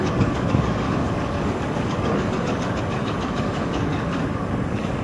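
A train running on the station tracks, its wheels clicking over the rail joints about five times a second above a steady low rumble. The clicking fades out near the end.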